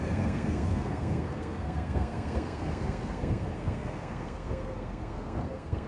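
City street traffic noise, with a streetcar passing close at first, then settling into a steady traffic sound.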